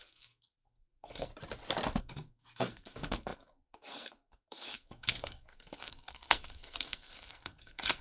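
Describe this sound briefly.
Bowman Chrome hobby packaging being torn open by hand: a run of irregular rips and crinkles of wrappers.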